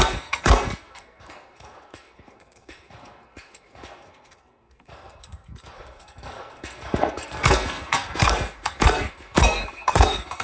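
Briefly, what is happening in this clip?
Revolver shots fired at steel plate targets.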